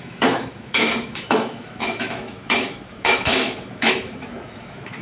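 Steel spoon scraping and knocking against a metal kadhai while stirring fennel seeds as they dry-roast, in a string of short, sharp, irregular scrapes and clinks.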